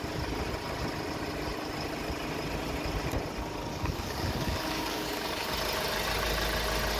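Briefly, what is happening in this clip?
A Kia Bongo III truck's diesel engine idling steadily.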